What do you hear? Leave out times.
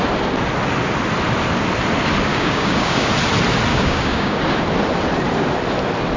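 Rushing whitewater of river rapids heard from a kayak, a steady loud roar with wind buffeting the microphone and occasional low thumps.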